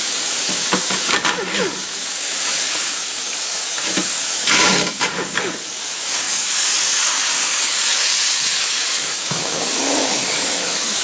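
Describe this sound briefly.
Compressed air hissing steadily from a pneumatic air tool on a shop air hose, with a few brief knocks.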